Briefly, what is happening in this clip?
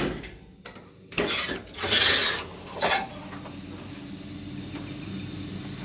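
An engine idling with a steady low drone.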